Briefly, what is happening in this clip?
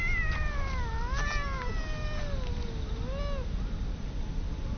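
A cat meowing several times.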